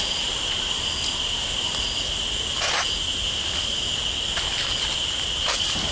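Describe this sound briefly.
Steady, high-pitched insect chorus droning without a break, with faint regular chirps above it. A few sharp clicks stand out over it.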